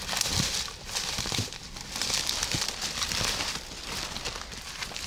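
Footsteps crunching through dry brush and undergrowth, with branches and leaves rustling against clothing and a few sharp twig snaps.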